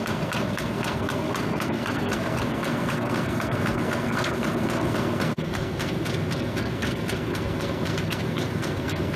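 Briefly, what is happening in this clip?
1943 Arter A3-16 rotary surface grinder running under power, belt and gear-box driven, with a steady hum and a fast regular ticking.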